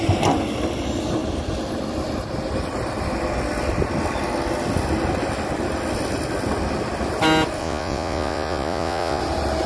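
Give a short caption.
Caterpillar 312B excavator's diesel engine running under load as it digs and swings soil into a dump truck, with a few sharp knocks spread through.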